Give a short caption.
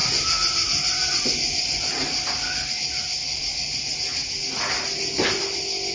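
Steady high-pitched chorus of cicadas, with a few soft knocks beneath it.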